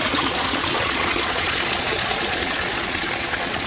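Water pouring from a stone spout into a small garden pool, a steady trickle and splash.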